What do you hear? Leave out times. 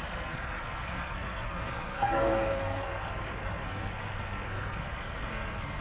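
Air horn of Ann Arbor Railroad diesel locomotive 2368, out of sight, sounding five chord blasts, three long and two short. A steady high insect drone and a low rumble run underneath.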